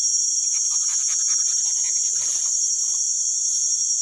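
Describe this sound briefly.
Steady, shrill chorus of forest insects, crickets and the like, in several high pitches at once.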